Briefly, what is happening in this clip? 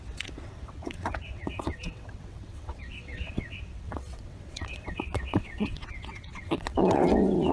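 A kitten eating dry kibble from a bowl: quick crunches and clicks throughout, with faint high chirps between.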